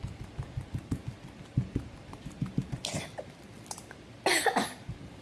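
Crunchy slime with foam beads being squeezed and stretched by hand: a run of small soft crackles and squelches. A short cough comes near the end.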